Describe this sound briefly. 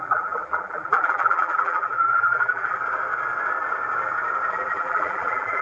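Loksound XL v4.0 sound decoder playing a Class 40 diesel's English Electric 16-cylinder engine through the O gauge model's speaker.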